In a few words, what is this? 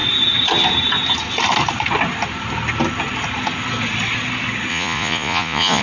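backhoe loader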